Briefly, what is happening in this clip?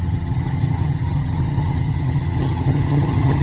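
KiHa 126/121 series diesel railcars pulling away.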